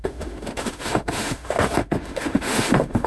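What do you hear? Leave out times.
Cardboard boxes and plastic packaging being opened and handled on a wooden table.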